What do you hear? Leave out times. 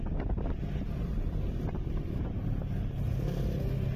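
Steady engine hum and road noise of a vehicle driving along a highway, with wind rumbling on the microphone.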